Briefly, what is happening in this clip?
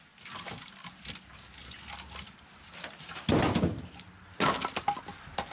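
Split cherry firewood being thrown log by log out of a pickup bed, clattering onto a concrete driveway and onto the pile: irregular knocks and clacks, some single and some in quick clusters, with a few louder crashes.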